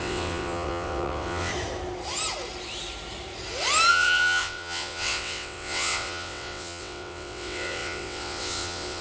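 Electric RC drift cars' brushless motors whining in several rising sweeps as the throttle is worked, the loudest sweep about three and a half seconds in, rising and holding a high whine before dropping away.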